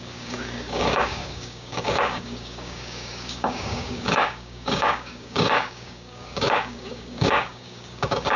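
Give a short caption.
Kitchen knife chopping an onion on a plastic cutting board: sharp, uneven taps of the blade against the board in quick runs.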